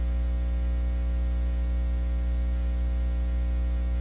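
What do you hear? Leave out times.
Steady low electrical hum with faint static hiss, unchanging throughout: dead air on the stream's audio feed.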